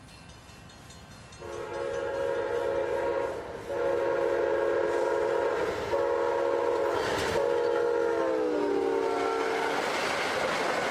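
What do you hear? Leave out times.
Amtrak passenger train passing at about 80 mph.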